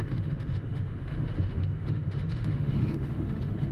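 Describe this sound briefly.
Road noise heard from inside a car cabin while driving on a wet gravel road: a steady low rumble of tyres and engine.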